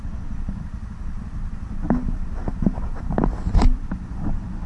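Honda Africa Twin's parallel-twin engine idling as a low steady rumble. Between about two and four seconds in, a cluster of clicks and knocks comes from hard plastic parts handled close by.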